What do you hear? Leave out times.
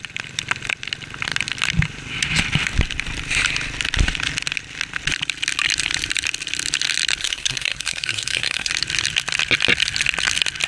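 Heavy rain, with raindrops hitting the camera in a dense, continuous crackle of sharp clicks, over wind and road noise from a motorcycle riding through it.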